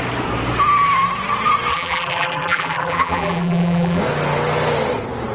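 Chevrolet pickup truck doing a burnout: its rear tyres squeal while the engine revs, the pitch dipping and climbing again about four seconds in. The squeal dies away near the end.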